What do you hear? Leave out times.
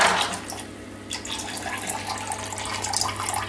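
Fermenting plum wine must poured from a plastic drum into a bucket through a hand sieve.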